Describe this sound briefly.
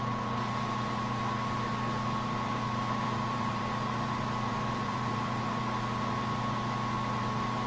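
Steady hum of running machinery with a constant thin whine, unchanging throughout.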